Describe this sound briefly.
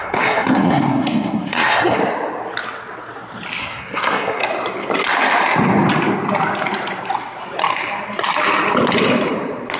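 Hockey skates scraping and carving on rink ice, with repeated sharp knocks of pucks and sticks.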